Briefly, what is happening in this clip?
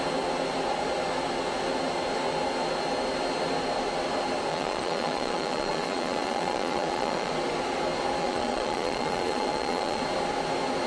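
Canister wet/dry vacuum cleaner switched on.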